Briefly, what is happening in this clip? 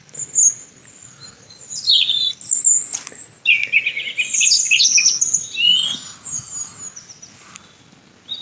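Songbirds singing: quick, high chirping phrases in three bouts with short gaps between.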